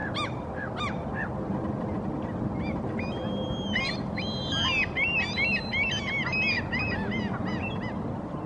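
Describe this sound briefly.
Birds calling.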